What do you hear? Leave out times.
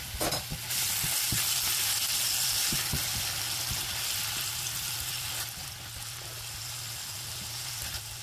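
Diced radish kimchi and green onion sizzling in a hot nonstick frying pan as they are stirred and turned with a spatula.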